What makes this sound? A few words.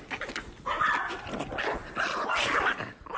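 dog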